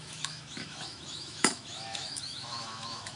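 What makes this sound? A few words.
bird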